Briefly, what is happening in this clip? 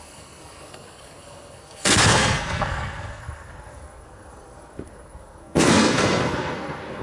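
3-inch silver peony aerial shell.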